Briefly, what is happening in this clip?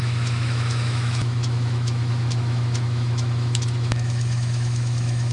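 Metal lathe running with a loud steady hum while a steel bolt held in its collet is turned down. A sharp click comes just before it starts.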